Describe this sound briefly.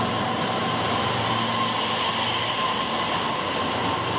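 Korail O-Train pulling out and passing close by.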